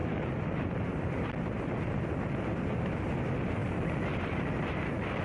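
Steady rush of wind buffeting the microphone on a motorcycle riding at road speed, with the bike's running and road noise mixed in.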